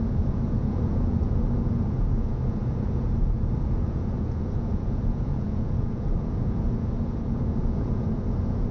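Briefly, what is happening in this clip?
Seat Leon on the move: a steady rumble of tyre, road and engine noise.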